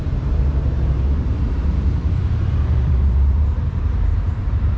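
Steady low rumble of outdoor background noise, heaviest in the bass, swelling slightly about three seconds in.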